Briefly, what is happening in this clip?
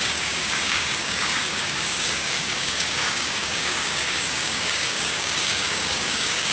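Hard rain falling on a flat concrete rooftop: a steady, even hiss with the patter of drops splashing on the wet surface.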